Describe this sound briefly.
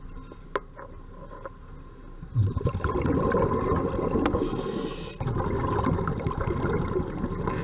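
Underwater bubbling from a scuba diver's regulator: two long gurgling bursts of exhaled bubbles, each with a short hiss.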